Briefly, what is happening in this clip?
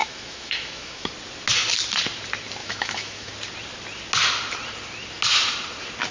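Hatchet chopping and splitting a cedar billet on a wooden chopping stump.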